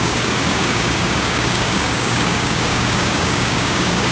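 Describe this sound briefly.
Steady rush of flowing river water, an even hiss that holds at one level throughout.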